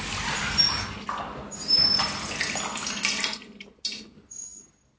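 Liquid pouring and splashing into a container, tapering off about three seconds in, followed by a couple of short faint knocks.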